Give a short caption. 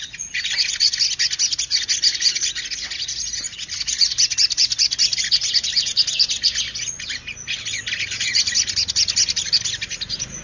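Olive-backed sunbird singing: a near-continuous stream of rapid, high-pitched twittering trills and chatter, broken by a few short pauses.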